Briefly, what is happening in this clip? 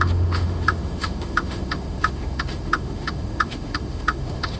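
A person chewing and biting crinkle-cut French fries with the mouth close to the microphone, over a fast, even ticking that runs throughout.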